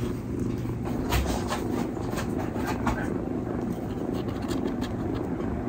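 A cat purring steadily, with a few faint ticks and taps over it.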